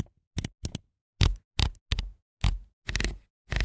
Dials on a Sony A7III.